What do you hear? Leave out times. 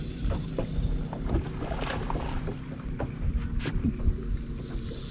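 Outdoor ambience on a bass boat's deck: wind and water noise with a low steady hum and scattered light knocks and clicks from the angler working the rod.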